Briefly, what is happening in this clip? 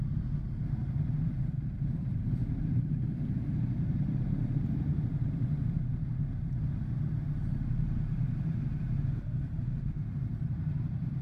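Ducati XDiavel's 1262 cc L-twin engine idling steadily at a standstill, with other motorcycles idling around it.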